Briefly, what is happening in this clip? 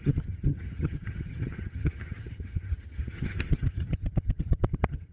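Dog-mounted action camera jostled as the dog runs: irregular thumps of its footfalls and the harness knocking against the camera.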